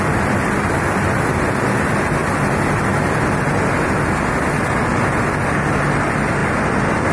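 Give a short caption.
Electric rotary hammers chiselling into concrete, a loud continuous clatter of breaking concrete that carries on without a break.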